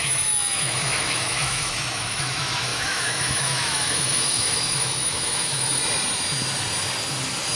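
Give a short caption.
Small turbine engine of a radio-controlled model jet running with a steady high whine as the jet flies over the field.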